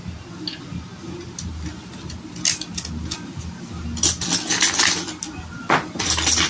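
Plastic Lego bricks clicking and rattling as they are handled and pressed together: a few scattered clicks at first, then denser bursts of rattling in the second half, with one sharp snap about two-thirds of the way through.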